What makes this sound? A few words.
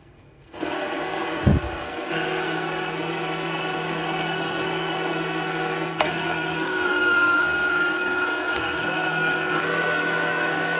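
meat grinder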